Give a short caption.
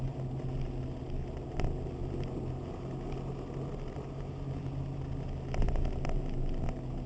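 Motorcycle engine running at a steady cruising speed, its note stepping slightly up and down a few times.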